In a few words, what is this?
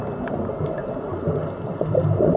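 scuba bubbles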